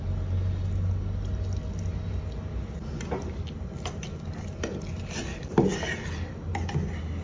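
Metal spoon stirring sugar and lime juice in an enamel mug, scraping the inside with a few light clinks.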